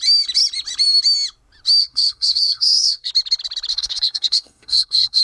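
Coris Fue Ramune whistle candy blown between the lips: a loud, shrill, slightly warbling whistle sounded in several bursts, some broken into quick flutters.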